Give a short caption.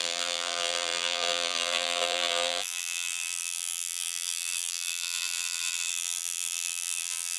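Scroll saw with a Pegas No. 7 Modified Geometry blade running and cutting through half-inch wood, a steady rasping buzz.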